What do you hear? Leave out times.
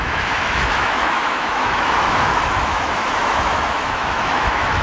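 Storm-force wind buffeting the microphone.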